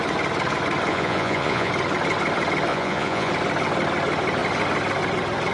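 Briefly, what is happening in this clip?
A small motor-driven DIY toy tractor running, with a dense mechanical whir.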